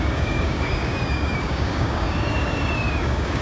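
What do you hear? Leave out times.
Pacific surf breaking and washing up a sandy beach: a steady rush of noise with a deep, unbroken low rumble.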